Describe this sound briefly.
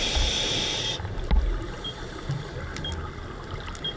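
Scuba diver breathing on a regulator, heard underwater.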